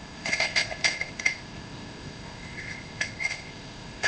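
Drinking glass rim clinking and scraping lightly against a ceramic plate as it is pressed and turned in sugar to coat the rim: a cluster of small clinks about half a second in, then a few more near the end.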